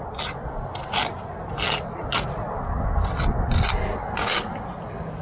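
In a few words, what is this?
brick jointer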